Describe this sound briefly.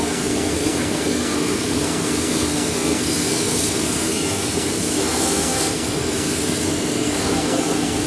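Holztek PRO-R4F four-head CNC nesting machine running: a loud, steady machine drone with a steady tone over a broad hiss.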